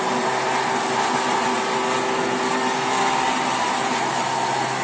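Electric countertop blender running steadily, its motor whirring as it blends a milkshake in the jar.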